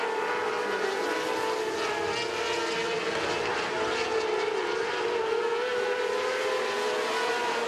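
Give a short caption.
A field of 600cc outlaw micro sprint cars racing, their motorcycle engines held at high revs in a loud, continuous drone whose pitch wavers up and down as the cars lap.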